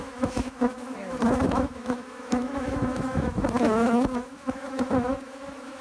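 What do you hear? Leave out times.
Honeybees buzzing loudly around an opened hive: a steady, many-voiced hum of bees in flight. Frequent short bumps and knocks break through the hum.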